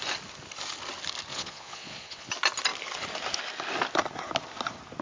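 Irregular scrapes, clicks and light knocks of someone shifting about on a roof of curved terracotta tiles, close to the microphone.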